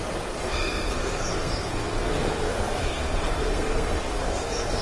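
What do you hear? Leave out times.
Outdoor ambience: a steady low rumble with small birds chirping in short high calls several times over it.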